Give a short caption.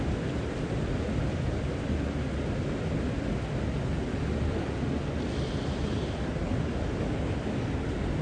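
Steady rushing of a small stream's current pouring over a little cascade, close to the microphone.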